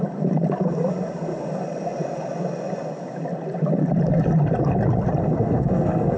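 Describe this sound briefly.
Scuba diver breathing through a regulator underwater.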